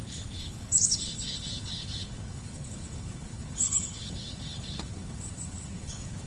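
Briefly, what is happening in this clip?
Black-capped chickadees giving chick-a-dee calls.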